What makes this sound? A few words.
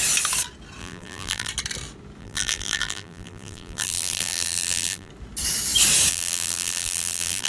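spray paint can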